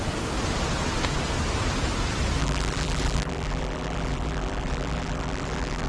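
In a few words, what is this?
stream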